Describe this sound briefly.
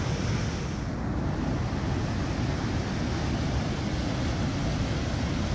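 A creek in flood, high and rising at about 1500 cfs: a steady rush of fast, muddy whitewater.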